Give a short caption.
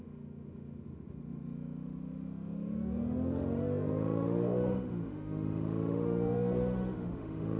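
Aprilia Tuono 660's parallel-twin engine heard from the rider's seat while riding, its pitch climbing under acceleration and dropping at each gear change.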